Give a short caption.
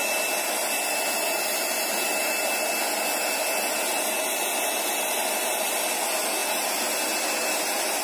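Handheld hair dryer running steadily, with a constant high whine over the rush of air, blowing a freshly bathed cat's wet fur dry.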